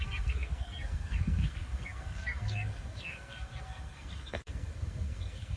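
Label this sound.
bird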